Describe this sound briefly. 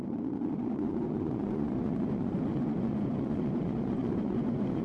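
Cabin noise of a Boeing 737-800's CFM56-7B jet engines heard from a seat over the wing, a steady even din as the airliner taxis onto the runway.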